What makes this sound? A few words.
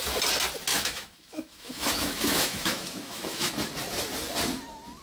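plastic bag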